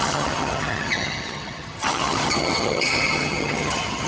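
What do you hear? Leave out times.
Badminton rallying: sharp racket hits on the shuttlecock, three of them loud, with short high-pitched squeaks of court shoes on the floor between them, echoing in a large hall.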